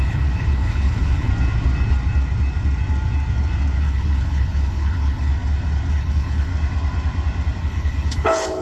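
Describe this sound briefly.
CSX GE AC44CW diesel locomotive rumbling as it moves slowly along the track, sounding three short blasts on its multi-note horn.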